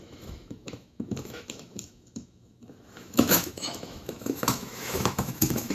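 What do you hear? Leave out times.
Cardboard shipping box being opened: scissors cutting the packing tape, tape tearing away and the cardboard flaps rustling and scraping, in irregular bursts with a few sharp knocks.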